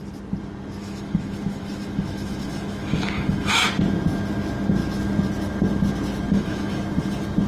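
Marker pen scratching and squeaking on a whiteboard as words are written, in small faint strokes. There is one short breath about three and a half seconds in.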